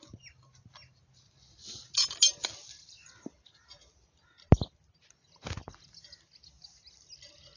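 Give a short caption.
Birds chirping, with about half a dozen sharp metallic clicks and clinks of hand tools on a stopped single-cylinder diesel engine as its fuel system is worked on. The engine is not running.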